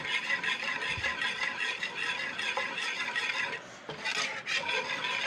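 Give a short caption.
Wire whisk scraping and rubbing steadily against a pot as thick chocolate rice-flour and coconut-milk batter is stirred constantly over low heat.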